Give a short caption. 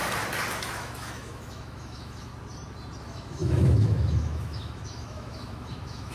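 Background noise of a large hall with a seated crowd.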